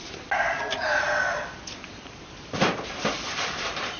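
A rooster crowing once, a held call of about a second and a half, followed by a sharp knock nearly three seconds in.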